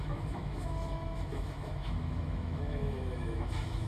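Steady low rumble and hum from a small band's amplified setup between songs, with a few faint held instrument notes.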